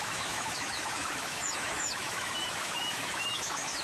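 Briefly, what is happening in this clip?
Steady rush of flowing water from a stream or small waterfall, with many short, high bird chirps and quick whistles scattered over it.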